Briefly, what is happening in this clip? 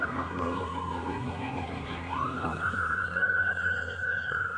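Emergency siren in wail mode: the pitch jumps up quickly.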